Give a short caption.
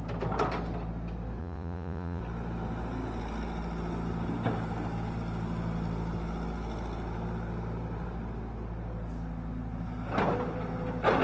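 Caterpillar E120B crawler excavator's diesel engine running steadily.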